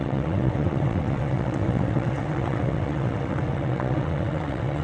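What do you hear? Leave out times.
Diesel locomotive idling at a standstill, a steady low engine hum that does not change.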